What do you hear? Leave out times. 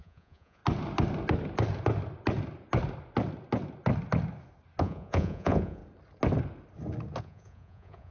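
Hammer driving nails to fasten vinyl siding to the wall.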